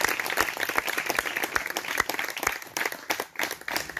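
Audience applauding, the clapping thinning out to scattered claps near the end.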